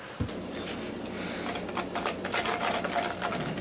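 Metal spoon stirring thickened maple syrup in a stainless steel bowl, a quick, uneven run of clicks and taps against the bowl. A steady low hum starts about half a second in and runs under it.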